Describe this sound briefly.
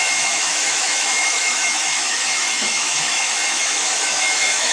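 Handheld hair dryer running steadily with a faint high whine, blowing warm air over a French bulldog's damp coat to dry it after a bath.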